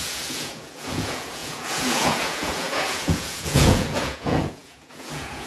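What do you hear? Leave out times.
Cardboard rubbing and scraping as an inner box is slid up and lifted out of a large cardboard shipping box.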